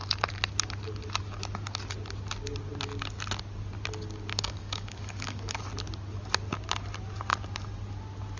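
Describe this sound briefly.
Foil wrapper of a Pokémon card booster pack being slowly peeled open at its crimped seam: irregular clusters of crinkling crackles and small tearing sounds, faint, over a steady low hum.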